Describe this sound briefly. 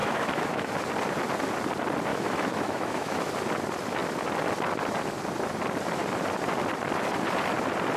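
Wind buffeting the microphone over the steady rushing noise of a boat under way on open water.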